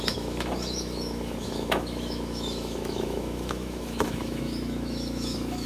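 A second small generator's engine running steadily, with sharp metallic clinks of hand tools about two seconds in and again a little after four seconds, and birds chirping in the background.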